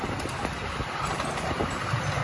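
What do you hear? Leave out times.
Miniature railway train running along its track, heard from a carriage behind the locomotive: a steady rumble of wheels on rails under a low engine hum, with scattered clicks.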